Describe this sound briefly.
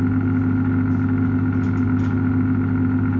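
Microwave oven running: a steady low electrical hum from the transformer and magnetron, mixed with the cooling fan and turntable motor.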